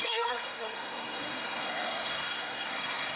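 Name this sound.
train horn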